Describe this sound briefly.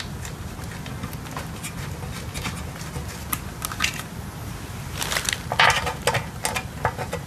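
Scattered sharp metallic clicks and taps from steel bolts being picked up and started by hand into a 42RE transmission's oil pan and its reusable gasket.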